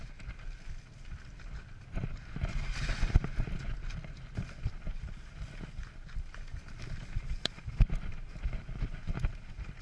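Mountain bike riding fast down a rough gravel singletrack: a continuous low rumble of tyres on stones, with frequent knocks and rattles from the bike over bumps and a brief hiss about two and a half seconds in.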